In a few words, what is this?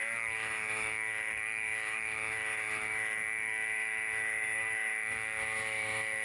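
outboard motor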